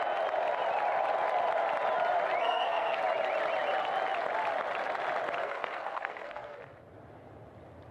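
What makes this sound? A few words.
golf crowd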